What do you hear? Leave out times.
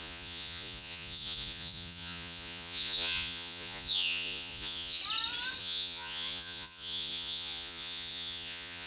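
Several songbirds singing and calling, overlapping chirps and trills that come and go in bouts.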